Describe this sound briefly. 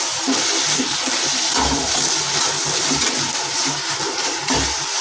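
Wooden spatula stirring and scraping a thick mix of grated bottle gourd and milk powder in a non-stick kadai.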